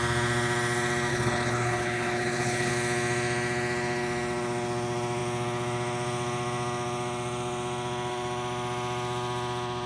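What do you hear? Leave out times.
Mosquito-control spray truck with its fogging unit running, a steady droning hum with a hiss over it that fades slowly as the truck moves away.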